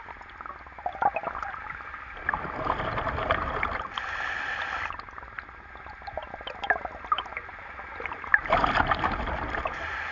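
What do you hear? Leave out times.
Scuba diver breathing through a regulator.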